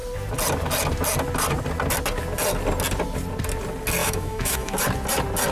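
Hand ratchet clicking as a 7mm socket on a long extension backs out the instrument cluster's mounting screws, in a steady run of about four clicks a second that starts shortly after the beginning.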